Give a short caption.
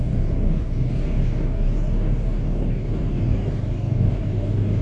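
Steady engine and road noise of a car driving through city traffic, heard from inside the cabin.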